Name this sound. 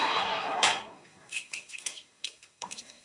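lathe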